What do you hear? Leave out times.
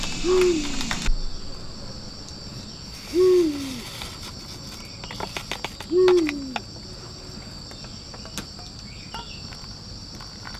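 A steady, shrill chorus of insects such as crickets or cicadas.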